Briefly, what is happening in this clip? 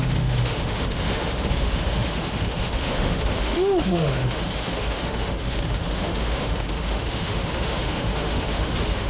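Heavy rain pelting the car's windshield and roof, heard from inside the cabin as a dense, steady patter.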